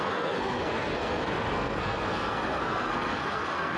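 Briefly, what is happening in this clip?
Freight train hauled by an electric locomotive passing close at speed.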